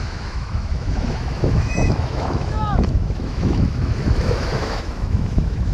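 Wind rumbling on the microphone over gentle waves washing on a sandy shore. A couple of short pitched calls, like a distant voice, come in the middle.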